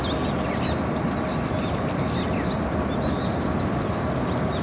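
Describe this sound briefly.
Steady distant city and industrial hum across the harbour.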